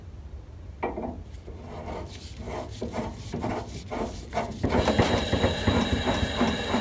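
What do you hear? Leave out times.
Handling noises of a Coleman camp grill on a wooden picnic table: rubbing, scraping and small clicks as it is shifted and its knobs worked.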